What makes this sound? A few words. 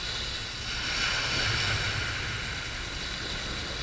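engine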